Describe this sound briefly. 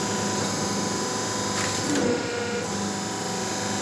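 Hydraulic power unit (electric motor and pump) of a semi-automatic hydraulic paper plate making machine running steadily with a hum.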